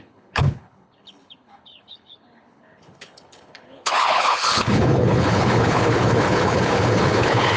Sound effects > Vehicles
1960s Bentley Engine Start Up
the sound of a door closing and engine stating on a 1960s Bentley
automobile, vehicle, engine, drive, car, ignition, start